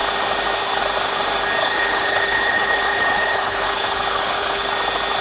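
Steady aircraft noise heard from aboard: an even hiss with a few constant whining tones and no change in level.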